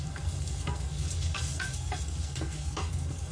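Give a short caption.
Hot dog slices and garlic sizzling in oil in a nonstick frying pan, stirred with a wooden spatula that scrapes and taps against the pan many times. A steady low hum runs underneath.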